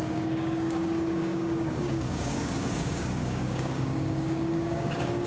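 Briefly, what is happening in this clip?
Alexander Dennis Enviro400 double-decker bus (Trident 2 chassis, Euro 5 engine, Voith automatic gearbox) heard from inside the saloon while under way.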